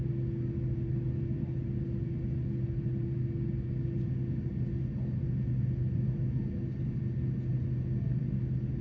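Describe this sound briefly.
Cabin noise of a Boeing 787-10 with its jet engines at idle while taxiing, heard from inside the cabin: a steady low hum with faint steady high-pitched tones above it.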